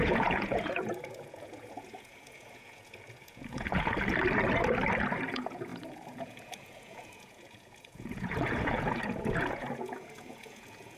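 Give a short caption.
Scuba regulator exhalation heard underwater.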